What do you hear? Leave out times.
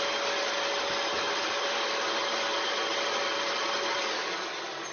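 Dyson DC18 Slim Ball upright vacuum running steadily, a dense airflow rush with a steady whine.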